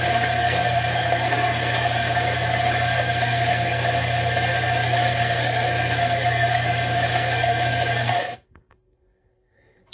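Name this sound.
coffee grinder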